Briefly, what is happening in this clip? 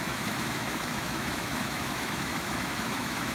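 Floodwater rushing steadily over a small overflow weir, a constant churning rush of water without a break.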